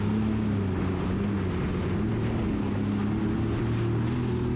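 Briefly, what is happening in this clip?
Yamaha EX Sport WaveRunner's 1049 cc three-cylinder four-stroke TR-1 engine running under way.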